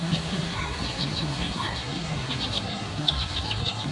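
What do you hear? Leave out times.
A flock of chickens in a pen: low steady clucking and murmuring, with quick clusters of short high-pitched chirps repeated throughout.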